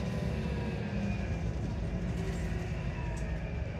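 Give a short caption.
Scania DC9 9.0-litre diesel engine and ZF Ecomat 5-speed automatic gearbox of a Scania N94UB Omnicity bus, heard from inside the cabin while under way, with a gearbox whine that rises and falls in pitch.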